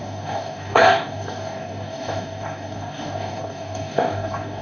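Metal hand-mixer beaters knocking against a glass mixing bowl, with the mixer's motor off. There is one sharp knock about a second in and a few lighter clinks later, over a faint steady hum.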